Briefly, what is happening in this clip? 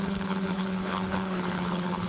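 Electric motors and propellers of an FPV multirotor drone humming steadily, recorded by the onboard GoPro. The pitch steps up and down a few times as the throttle changes, over a constant hiss.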